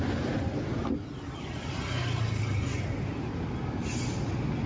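City street traffic: vehicle engines running and passing, a steady low rumble, with a brief hiss about four seconds in.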